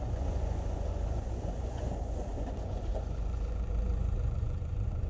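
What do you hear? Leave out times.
Engines of a small bulldozer and dump trucks running steadily.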